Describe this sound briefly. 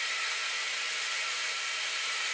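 Router spindle on a CNC machine, set to about 10,000 rpm, running and cutting plywood: a loud, steady, high-pitched noise that changes level abruptly a couple of times.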